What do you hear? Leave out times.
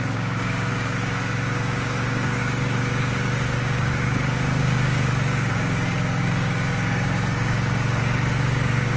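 ATV engine running steadily at low revs while the four-wheeler sits bogged in a deep mud rut.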